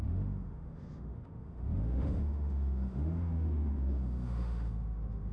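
A 2005 Dodge Neon race car's 2.0 single-cam four-cylinder engine, heard from inside the car, blipped briefly near the start, then revved up about one and a half seconds in and held at higher revs for about three seconds before easing off.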